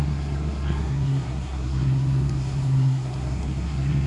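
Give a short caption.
McLaren supercar's twin-turbo V8 running at idle and low speed, a deep steady rumble with a few light blips of the throttle.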